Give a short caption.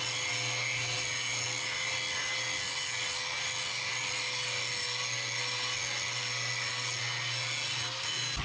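Angle grinder grinding the edges of steel pieces, cleaning off mill scale and rust to prepare them for welding.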